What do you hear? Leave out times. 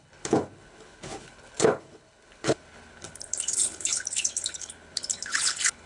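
Kitchen knife chopping green onion and onion on a wooden cutting board.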